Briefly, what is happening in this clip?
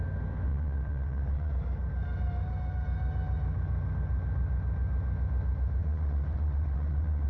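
A streamlined Norfolk & Western class J steam locomotive passes close by with a dense rush of steam and exhaust hiss.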